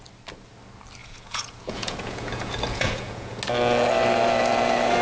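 Soft wet sounds of canned pumpkin puree being emptied into a bowl, a single sharp knock about three seconds in, then an electric hand mixer switches on and runs at a steady pitch, its beaters working through cream cheese, powdered sugar and pumpkin.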